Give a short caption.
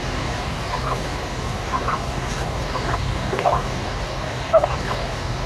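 Domestic white turkeys making short, rising calls again and again.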